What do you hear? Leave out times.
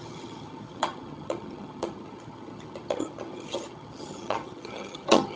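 Hand ratchet on a long flexible extension turning bolts in a car's front inner fender: scattered clicks and metal taps.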